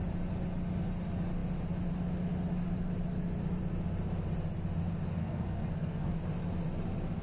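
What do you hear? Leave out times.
Steady engine and road noise of a sleeper bus heard from inside its driver's cab.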